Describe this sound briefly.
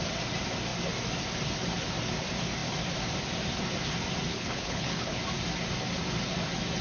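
Steady hiss and low hum of an aquarium system's water circulation and pumps, running evenly with no breaks.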